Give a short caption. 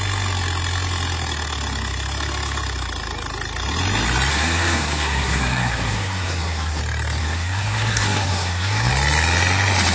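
Farmtrac tractor's diesel engine working under load as it pulls a heavily loaded sugarcane trolley, its note dropping and climbing again several times as the revs change.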